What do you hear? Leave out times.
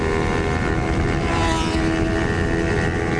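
Remapped Kawasaki Ninja 250R's parallel-twin engine held at steady high revs on a flat-out top-speed run, with wind rushing over the microphone.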